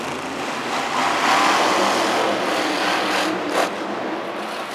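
Maximum Destruction monster truck engine revving hard through a freestyle run, swelling about one to three seconds in as the truck launches off a dirt jump. There is a single sharp bang near the end.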